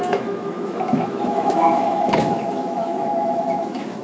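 Seoul Metro 4000-series subway car running in a tunnel. A steady high whine comes in about one and a half seconds in and cuts off near the end, with a sharp click about two seconds in.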